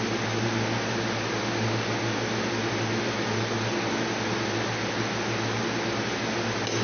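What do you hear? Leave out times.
A steady low hum with hiss over it, unchanging throughout.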